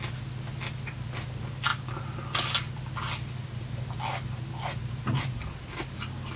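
Biting into raw cucumber: one loud crunch about two and a half seconds in and a few smaller crunches after it, then wet chewing clicks, over a low steady hum.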